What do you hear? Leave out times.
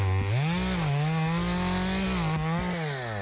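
Stihl MS 193 T two-stroke top-handle chainsaw cutting palm fronds, its engine pitch rising and falling again and again as the throttle is worked under load.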